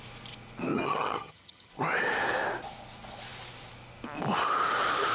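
A man breathing hard, with three or four short, noisy exhales separated by pauses; one is voiced like a short grunt.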